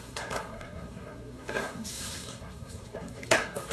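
Kittens at play on a hardwood floor: scattered light knocks, taps and scuffles of small paws and plastic toys, the loudest knock about three and a half seconds in.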